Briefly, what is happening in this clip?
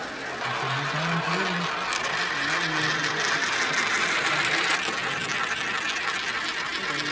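A penny and a dime rolling round a spiral coin funnel.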